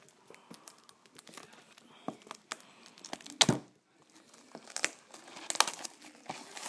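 Plastic shrink wrap on a sealed trading-card hobby box crinkling and crackling in short irregular bursts as fingers pick at it to break the seal, with one sharp, louder crackle about three and a half seconds in.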